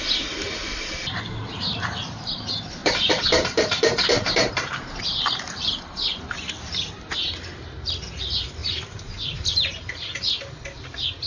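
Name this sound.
birds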